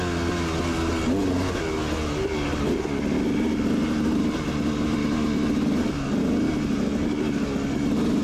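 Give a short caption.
Dirt bike engine running hard along a trail, rising and falling in pitch as the throttle is opened and closed, with several quick revs throughout.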